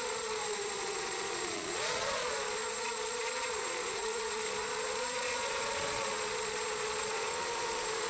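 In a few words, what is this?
quadcopter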